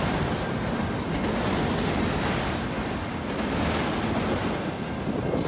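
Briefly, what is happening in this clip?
Freight train of autorack cars rolling past close by: steel wheels clattering over the rail joints in an irregular clickety-clack over a steady rumble.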